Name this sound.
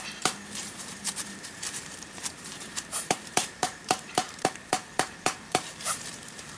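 wood chopping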